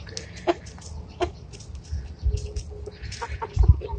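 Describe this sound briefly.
Hens clucking while they peck at a head of cabbage held out to them, with many quick sharp pecks on the leaves.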